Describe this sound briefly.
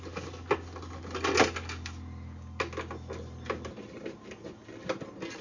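Scattered metallic clicks and knocks as screws are backed out with a hand screwdriver and the metal rails of a stereo component's case are worked loose.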